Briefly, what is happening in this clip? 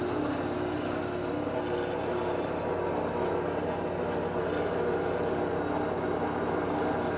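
A 16-speed belt-drive drill press (ZJ4120) running, its 1 hp, 115 V motor and belt drive humming steadily.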